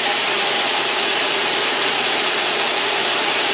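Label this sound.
air compressor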